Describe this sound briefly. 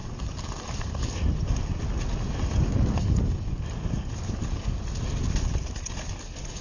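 A Nukeproof Scalp downhill mountain bike ridden fast down a rough dirt trail, heard from a camera on the rider: the tyres rumble over the ground while the bike rattles and clatters over bumps.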